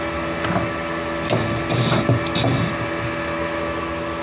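MultiPro TIG 200A-SA inverter welder switched on and idling, giving a steady hum with several constant tones. A few light knocks and clicks of handling come between about one and three seconds in.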